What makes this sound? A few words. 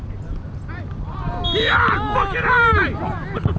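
shouting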